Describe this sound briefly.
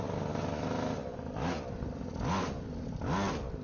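Small motorbike engine under way on a test ride after an adjustment.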